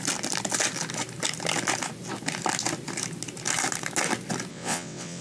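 Foil wrapper of a Yu-Gi-Oh Lord of Tachyon Galaxy booster pack crinkling as it is torn open and handled, a run of sharp crackles with the loudest about a second in and near four seconds in.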